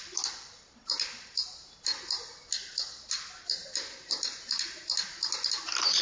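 Computer mouse clicking: about twenty short, sharp clicks at an irregular pace of roughly three a second, some in close pairs.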